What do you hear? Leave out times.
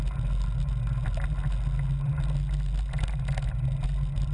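Wind buffeting a moving mountain-bike camera's microphone, with a steady low rumble and rattling knocks from the bike rolling over a dirt trail.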